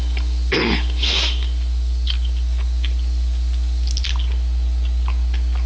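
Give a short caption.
A man chewing a mouthful of double cheeseburger close to the microphone.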